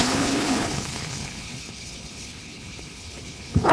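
Hissing from the crumpled, smoking front of a car just crashed into a lamp post. It starts with a brief burst and fades over about two seconds to a faint hiss.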